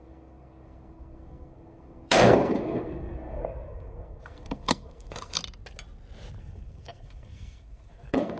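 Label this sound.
rifle shot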